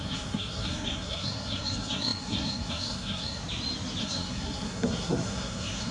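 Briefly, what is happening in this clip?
Chicks peeping continually in quick high notes, with a chicken clucking low now and then among them.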